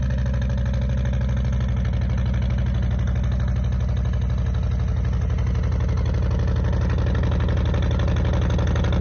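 Harley-Davidson Softail's Milwaukee-Eight V-twin idling steadily through Rinehart 3.5-inch slip-on mufflers, a loud, even exhaust beat.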